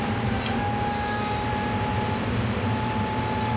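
SEPTA electric multiple-unit commuter train running past on the rails: a steady rushing noise of wheels on track with a thin high whine that drops out briefly past the middle, and one sharp click about half a second in.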